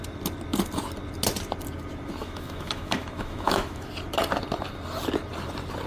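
Cardboard drone box being handled and opened by hand: scattered light taps, scrapes and rustles, with a sharper knock about three and a half seconds in.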